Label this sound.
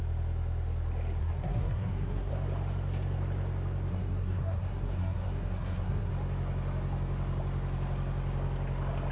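boat engine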